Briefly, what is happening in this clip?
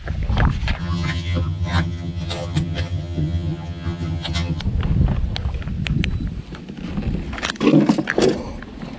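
Wind rumbling on the microphone over water lapping at a small boat, with scattered clicks and knocks from handling a spincast fishing rod and reel.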